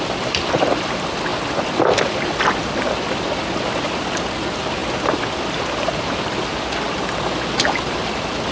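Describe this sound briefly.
River water running over a shallow, stony bed, with stones knocking together sharply now and then as the rocks of the bed are walked on and turned over in the search for jade.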